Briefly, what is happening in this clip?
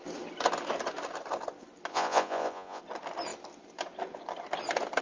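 Sheet-metal access panel of an outdoor AC condenser unit being unscrewed with a nut driver and taken off. There are scattered clicks and short high squeaks as the screws turn.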